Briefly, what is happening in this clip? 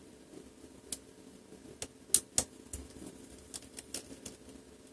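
Small screwdriver undoing the tiny screws of a laptop's daughter board: scattered light clicks and ticks.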